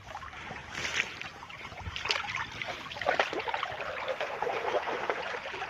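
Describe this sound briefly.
Muddy irrigation water rushing and splashing along an earthen field channel, flowing full into a wheat field.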